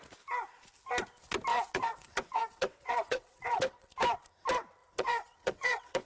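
A squirrel dog barking steadily at a tree, about three short barks a second: the treeing bark of a dog that has a squirrel treed.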